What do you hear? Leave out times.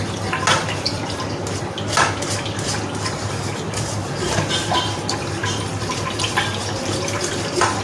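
Whisk stirring melted vanaspati ghee in a steel saucepan set in ice water, a continuous liquid sloshing as the fat is chilled and beaten to set into margarine. A few sharp clinks of the whisk against the pan, about three, stand out as the loudest sounds.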